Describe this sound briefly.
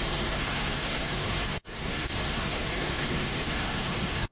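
Sliced onions, dried fish and chili powder frying in oil in a nonstick pan, a steady gentle sizzle on low heat, with a few light scrapes of a wooden spatula stirring.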